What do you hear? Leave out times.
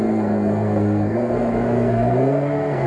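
Lada Niva engine driving through deep mud.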